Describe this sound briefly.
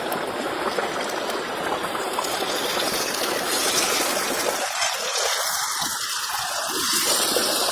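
Sliced lemongrass, chillies and herbs sizzling in hot oil in a wok over a wood fire, a steady hiss with fine crackles.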